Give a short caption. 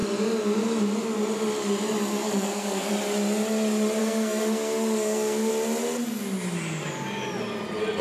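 Dodge Ram Cummins turbo-diesel pulling a weight-transfer sled.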